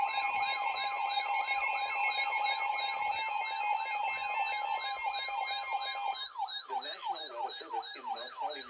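Several weather alert radios and EAS receivers sounding their alarms at once for a severe thunderstorm warning. Fast warbling, siren-like tones play over a steady two-tone attention signal; the steady tone stops about six and a half seconds in, leaving only the warbles.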